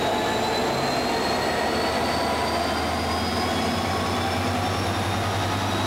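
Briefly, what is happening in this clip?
Freightliner Class 66 diesel locomotive passing slowly at close range, its two-stroke V12 diesel engine running steadily.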